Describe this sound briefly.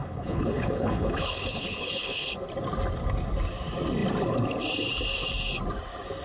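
Scuba diver breathing through a regulator underwater: a hiss with each inhalation, alternating with the low rumble of exhaled bubbles.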